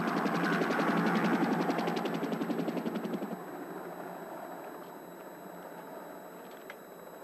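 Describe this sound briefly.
Two-bladed Huey-type military helicopter flying low overhead.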